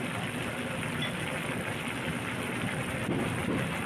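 Squid adobo simmering in a wok, the sauce bubbling and sizzling steadily. Two short knocks come close together near the end.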